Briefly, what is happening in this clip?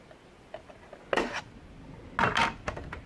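Panasonic SR-DF101 microcomputer rice cooker clicking while it cooks: about six sharp clicks at uneven intervals, some in quick pairs.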